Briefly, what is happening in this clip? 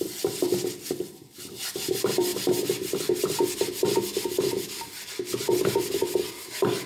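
A scrubber scouring the burnt-on black residue inside a pressure cooker, a continuous rapid rasping scrub.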